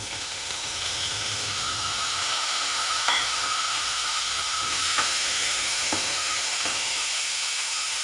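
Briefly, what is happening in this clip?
Spatula clicking and scraping in a nonstick kadhai of frying onions.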